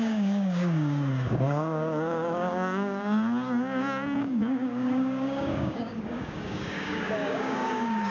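A Renault Mégane rally car's engine drops in pitch as the car slows for a bend, then climbs steadily as it accelerates away up the stage. Near the end a second rally car, a Peugeot 205, comes up with its engine revving.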